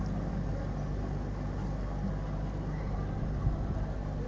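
A steady low mechanical hum, like a motor or pump running, under a haze of background noise, with one soft low thump about three and a half seconds in.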